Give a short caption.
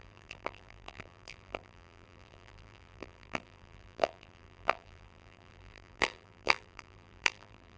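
Silicone planet dimple fidget toy's bubbles being pressed in and popping.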